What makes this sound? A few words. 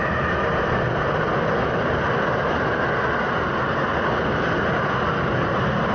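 freight train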